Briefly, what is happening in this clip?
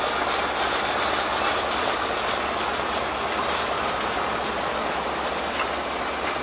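Small diesel shunting locomotive running steadily while hauling a steam engine out of the shed at walking pace, with its wheels rolling on the rails.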